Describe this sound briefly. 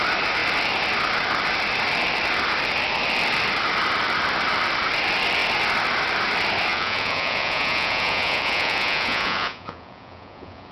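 Handheld gas torch burning with a steady hiss as its open flame heat-shrinks window tint film on a car's back window.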